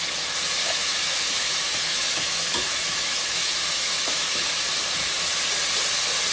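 Chicken nuggets deep-frying in a pot of oil: a steady sizzle, with a few faint clicks.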